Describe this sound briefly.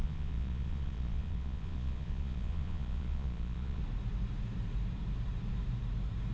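Steady low drone of cockpit noise in a glider in flight.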